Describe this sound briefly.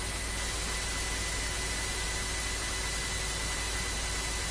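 Steady electrical hiss with a faint high whine and a low hum, unchanging throughout, with no other sound in it: the noise of an open recording input with nobody speaking.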